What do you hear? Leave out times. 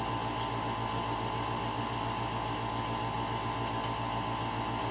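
Steady mechanical hum made up of several held tones.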